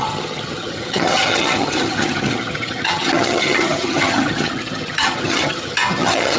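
A metal spoon stirring chicken masala in a large metal cooking pot, knocking and scraping against the pot several times over a steady sizzle of the chicken cooking in its oil and masala.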